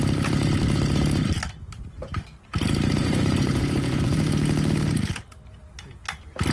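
Mitsubishi TL261 26cc two-stroke brush cutter engine revved up three times, dropping back to a quieter idle in between. It runs extremely smooth, with the earlier noise gone.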